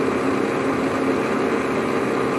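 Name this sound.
blender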